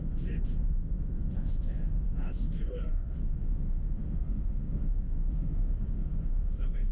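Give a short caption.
Road and engine noise heard inside a moving camper van.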